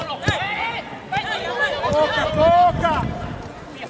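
Men's voices shouting across an outdoor football pitch, one held call loudest near the end, with a single thud of a football being kicked about half a second in.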